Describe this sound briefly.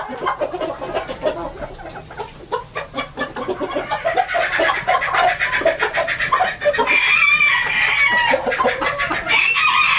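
Flock of Gray Japanese Bantam chickens clucking throughout, with roosters crowing several times over the top.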